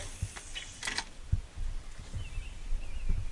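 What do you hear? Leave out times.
Outdoor ambience.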